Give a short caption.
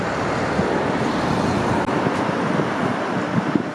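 Street traffic passing through a city junction: tyre and engine noise of cars and a box truck rising and falling as they go by.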